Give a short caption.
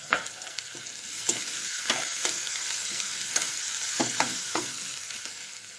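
Sliced onion sizzling in hot oil in a metal kadai, with a metal spatula scraping and tapping against the pan several times as it is stirred.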